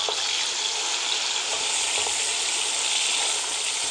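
Sliced onions sizzling steadily in hot groundnut oil in a pot, just after being tipped in to fry.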